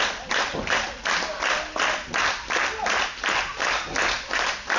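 Audience clapping in unison in a steady rhythm, a little under three claps a second.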